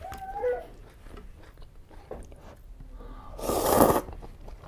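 Noodles from a bowl of chicken thukpa slurped in one long, loud slurp about three and a half seconds in, with faint small clicks before it.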